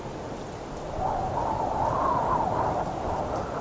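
Rain with thunder: a dense, steady patter with a rumbling swell that builds about a second in and eases toward the end.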